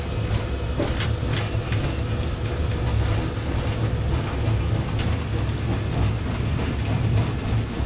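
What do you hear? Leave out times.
Cab noise of class 52 steam locomotive 52 4867, a two-cylinder 2-10-0, under way: a steady heavy rumble with steam and rail noise, a few steady whining tones, and scattered knocks and clanks.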